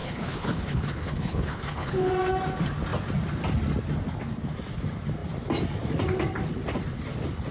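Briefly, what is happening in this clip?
A passenger train running: wheels clicking over the rail joints under the coach, with the WDP3A diesel locomotive's engine chugging up ahead.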